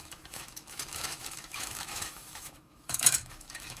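Plastic model-kit sprues rustling and clicking as they are handled. About three seconds in comes a louder, sharp clatter as a sprue of parts is put down.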